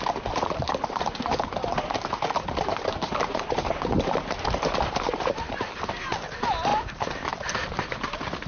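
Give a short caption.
A ridden horse's hooves clip-clopping steadily along a muddy dirt track, heard up close on the horse, with indistinct voices of other riders underneath.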